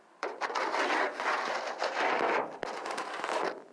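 Pet rats scrabbling through wood-shaving and shredded-paper bedding: a dry, crackling rustle in uneven bursts, starting about half a second in, with two sharp clicks a little past halfway.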